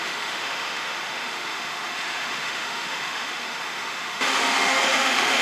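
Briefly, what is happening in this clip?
Vertical milling machine spindle running with a 7/16-inch four-flute carbide end mill, cutting a keyway slot in a metal shaft.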